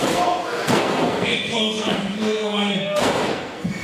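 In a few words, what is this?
wrestling ring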